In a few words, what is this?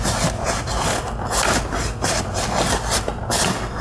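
paper towel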